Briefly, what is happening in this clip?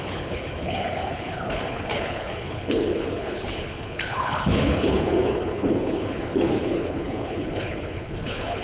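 Youth ice hockey play in an indoor rink: repeated sharp knocks and thuds of sticks, puck and players against the boards and net, with voices shouting and everything echoing in the large hall.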